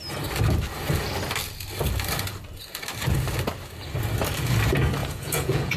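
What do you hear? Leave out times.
A heavy metal basement air-conditioner unit being dragged and slid out of its bay: irregular scraping, creaking and knocking.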